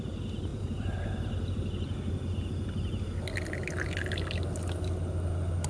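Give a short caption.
Water poured from a steel pot into a cloth pour-over coffee filter over a wooden cup.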